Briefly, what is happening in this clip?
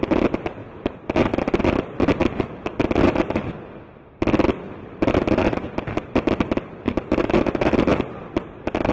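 Fireworks display: dense, rapid crackling and popping of bursting aerial shells and crackling stars.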